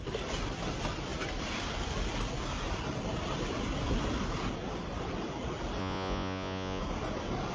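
A multi-storey apartment building collapsing in an earthquake: a loud rumble of falling masonry that sets in suddenly and continues steadily.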